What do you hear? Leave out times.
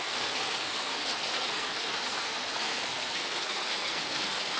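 Heavy tropical downpour: rain falling hard and steadily on lawn, leaves and concrete, an even hiss of countless drops that holds at one level throughout.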